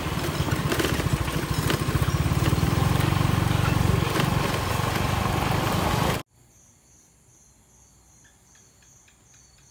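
A small motorbike engine running steadily with a low, even pulse. It cuts off abruptly about two-thirds of the way through, leaving a faint hiss with a few small clicks.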